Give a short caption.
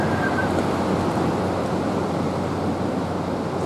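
Sea surf washing and breaking against a concrete seawall and its rocks, a steady rushing wash.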